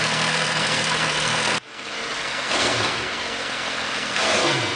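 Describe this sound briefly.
MV Agusta F3 RC's 798 cc inline-three engine running steadily through its triple-outlet exhaust.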